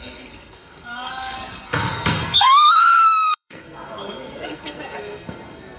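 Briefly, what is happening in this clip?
Volleyball rally in an echoing gymnasium.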